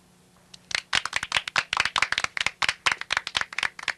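A small group of people clapping, starting about a second in and going on steadily.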